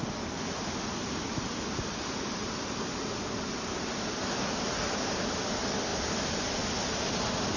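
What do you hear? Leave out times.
Ocean surf breaking and washing up a sandy beach: a continuous rush of foaming water that swells and eases.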